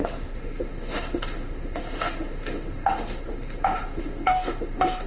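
Light scrapes and clinks of a cooking utensil and pan against a glass saucepan as crab meat is scraped into the broth. Several short ringing clinks come in the second half.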